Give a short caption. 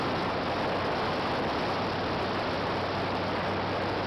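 Harley-Davidson Shovelhead V-twin engine running at a steady cruising speed, heard from the saddle under heavy wind noise on the microphone.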